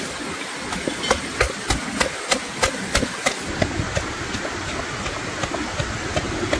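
A blade chopping: about eight sharp strikes, roughly three a second, starting about a second in, then lighter, softer knocks over a steady hiss.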